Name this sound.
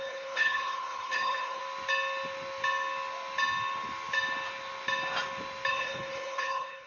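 locomotive bell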